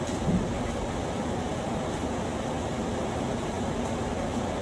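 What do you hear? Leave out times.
Steady fan-like hum of room noise, with a few faint light ticks and rustles from a shoelace being threaded and pulled through a sneaker's eyelets.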